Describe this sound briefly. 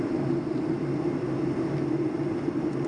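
Steady jet engine and airflow noise heard inside the cabin of a Boeing 757 on descent, a hum with a few steady low tones.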